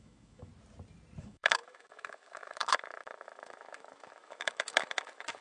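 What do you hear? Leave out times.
Outer bearing cover being screwed by hand onto the threaded axle of a bicycle coaster-brake hub.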